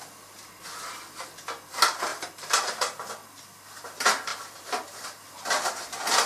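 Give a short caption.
Kitchenware being handled: irregular clatters and scrapes in several bursts.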